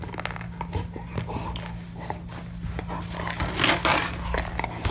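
Young American Akita chewing and gnawing a red toy ball, with many small clicks and scrapes of teeth on the ball. A brief louder rush of noise comes about four seconds in.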